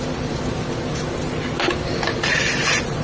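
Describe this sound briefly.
Cardboard packaging and paper being handled on a wooden table: a few sharp taps and knocks of the box and its tray, with brief paper rustling between them.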